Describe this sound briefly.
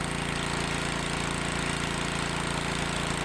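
Pressure washer running steadily, a motor hum under the loud hiss of the water spray.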